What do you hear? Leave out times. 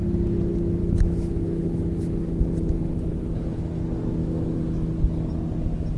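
Paramotor engine running steadily at a distance.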